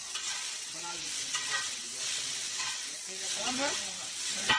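Chowmein noodles and vegetables sizzling on a large flat griddle as they are lifted, tossed and stirred with a metal utensil, which scrapes on the hot surface. A sharp metal clank with a short ring near the end.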